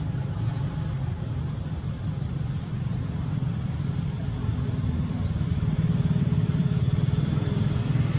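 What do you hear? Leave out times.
Outdoor background.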